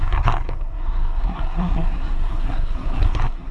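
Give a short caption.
FIAT 124 Spider Abarth's turbocharged 1.4-litre four-cylinder engine running under a hard drive, its pitch rising and falling with throttle and gear changes. Heard from inside the open-topped cockpit.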